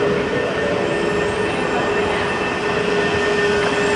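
Steady running noise of a very long metro station escalator: a continuous mechanical rumble with a steady mid-pitched hum.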